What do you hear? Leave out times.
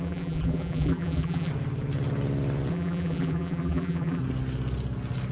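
Boeing Stearman biplane's radial engine and propeller droning steadily as it flies past overhead.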